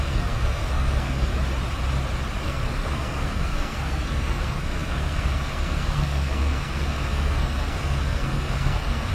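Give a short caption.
Steady outdoor background noise: a low rumble under an even hiss.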